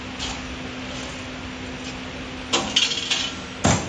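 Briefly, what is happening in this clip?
3D wire bending machine running: a steady motor hum with a few light clicks.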